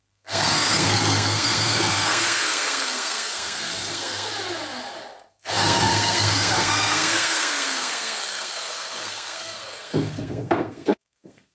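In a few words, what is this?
drill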